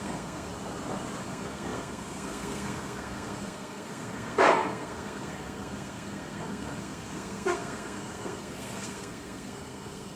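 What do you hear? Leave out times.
Steady hum and rumble of a metro station's machinery and a running escalator.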